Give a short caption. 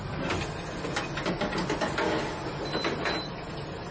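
Wire basket clattering and clicking as it is handled and slid into a Zolele countertop air fryer oven.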